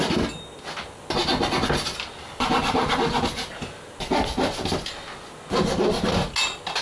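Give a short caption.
Veritas flush-cutting hand saw sawing off wooden plugs flush with the surrounding wood, in about six short bursts of quick rasping strokes with brief pauses between them.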